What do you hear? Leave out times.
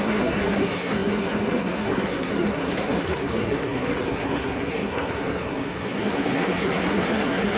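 Model train running along its track: a steady rolling noise of wheels on rail.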